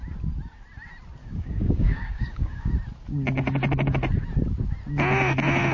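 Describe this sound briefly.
Waterfowl calling in loud bursts of honking quacks.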